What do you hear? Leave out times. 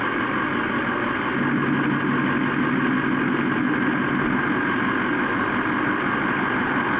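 Steady engine rumble of idling vehicles, heard through a computer speaker.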